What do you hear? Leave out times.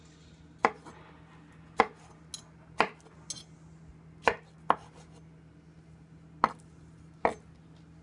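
Kitchen knife cutting boiled red-cap boletus mushrooms on a wooden cutting board: sharp, irregular knocks of the blade striking the board, about sixteen in all, over a faint steady hum.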